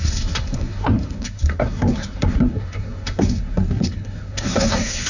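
A netted fish flopping in the landing net on a boat's deck, giving about eight irregular knocks and thumps as it and the net frame strike the deck, over the steady low rumble of the boat's engine.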